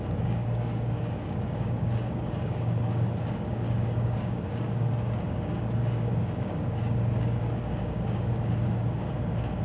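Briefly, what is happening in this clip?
Steady low mechanical hum of a running machine, pulsing gently in level, with faint high ticks scattered over it.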